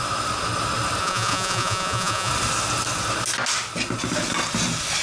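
Soup simmering in a steel pan on a gas stove, a steady hiss. About three seconds in, a few sharp clinks and knocks of utensils.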